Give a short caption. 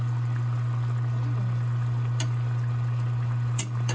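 Pork galbi and kimchi stew bubbling in a pot over a loud steady low hum, with a few sharp clicks of a spoon against the pot.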